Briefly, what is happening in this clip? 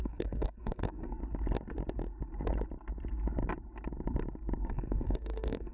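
Mountain bike riding noise picked up by a bike-mounted action camera: wind rumble on the microphone and tyre noise on a dirt trail, with frequent sharp rattles and knocks as the bike runs over bumps.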